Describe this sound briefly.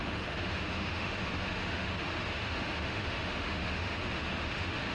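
Steady, even background hiss of room tone with a faint constant hum, unchanging throughout, with no distinct events.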